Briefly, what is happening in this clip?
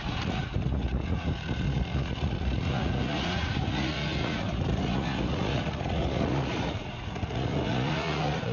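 Hard enduro dirt bike engine revving hard and easing off again and again, its pitch climbing and dropping in repeated surges.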